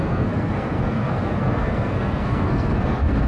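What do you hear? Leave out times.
Cargo ship's engine running steadily, with wind on the microphone.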